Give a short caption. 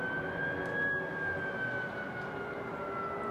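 Emergency vehicle sirens wailing.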